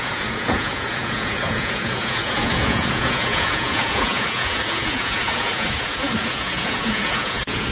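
Onions and green peas frying in hot oil in a pan, a steady sizzle, with a single knock of the utensil at the start as the mixture is stirred with a wooden spatula.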